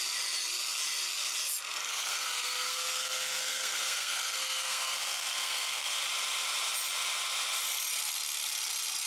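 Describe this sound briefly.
Corded angle grinder with a thin cut-off wheel cutting sheet metal: a steady, loud grinding hiss, with the motor's pitch wavering as the wheel bites.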